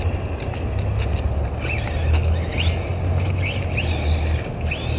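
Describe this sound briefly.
Electric motor of an Axial EXO Terra radio-controlled buggy whining.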